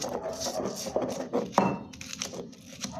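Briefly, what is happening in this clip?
Stone pestle grinding in a volcanic-stone molcajete: rapid, irregular knocks and scrapes of stone on stone as chopped onion, garlic cloves and salt are crushed into a paste.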